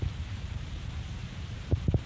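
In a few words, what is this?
microphone noise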